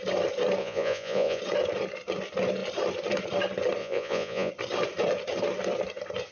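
Metal spoon stirring thick, thickening kalan (yogurt curry) in an earthenware pot, with many small clicks and scrapes of the spoon against the pot and the curry. A steady hum runs underneath.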